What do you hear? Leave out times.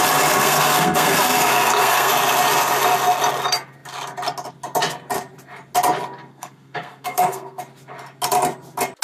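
A sharp metal clank.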